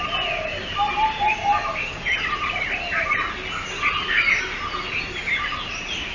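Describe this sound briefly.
A chorus of many birds chirping and calling at once: dense, overlapping short high notes with lower little trills mixed in, going on without a break.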